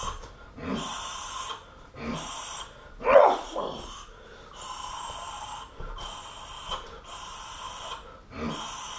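Sharp, hissing exhalations from a Muay Thai fighter, one with each kick, coming roughly once a second. A louder voiced grunt comes a little over two and a half seconds in.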